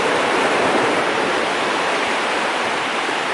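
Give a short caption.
Small surf washing onto a sandy beach, with some wind on the microphone.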